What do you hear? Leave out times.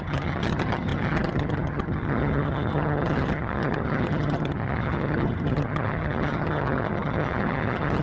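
Airflow rushing over the nose-mounted camera of a Pulsar 3.2 m electric sailplane gliding with its motor off: steady wind noise on the microphone, broken by scattered crackles and pops.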